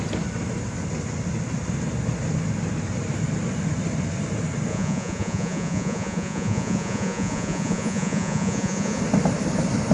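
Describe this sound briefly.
Seoul Line 1 rheostat-control electric train passing close, its wheels clacking rapidly over the rail joints with a whine over the top.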